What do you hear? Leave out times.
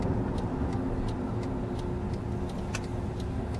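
Engine hum and road noise heard from inside a moving car, steady throughout.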